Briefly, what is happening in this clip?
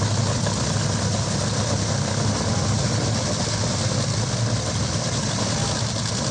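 Drag racing cars' engines idling loudly and steadily at the starting line, a deep even drone with no revving.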